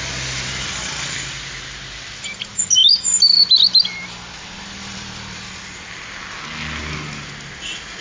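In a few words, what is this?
bird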